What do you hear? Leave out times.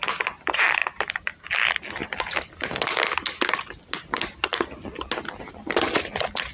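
Packaging of a rapid antigen test kit being torn open and crinkled by hand.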